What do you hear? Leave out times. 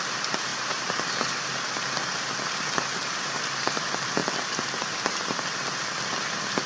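A steady hiss with many faint, scattered ticks running through it, with no change in level.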